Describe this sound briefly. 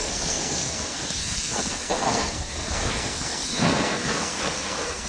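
Snowboard sliding and scraping over packed snow, with wind rushing over a chest-mounted camera's microphone; the scraping comes in irregular surges as the board turns.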